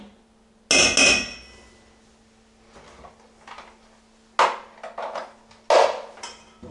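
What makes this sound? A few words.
mixing bowl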